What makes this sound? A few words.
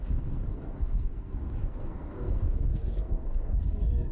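wind noise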